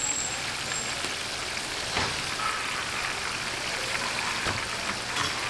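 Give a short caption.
Pork rolls wrapped in caul fat deep-frying in a wok of hot oil, the oil sizzling steadily over a low steady hum, with a few clicks of metal tongs against the wok.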